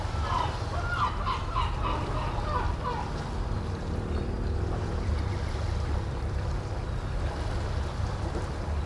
from/behind window, Novigrad, Croatia - early morning preachers
6 September 2012